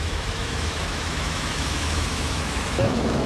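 City street ambience: steady traffic noise with a low rumble. About two and a half seconds in it changes abruptly to a louder, fuller street sound.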